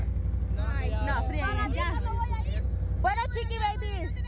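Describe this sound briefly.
Voices talking throughout over a steady low rumble.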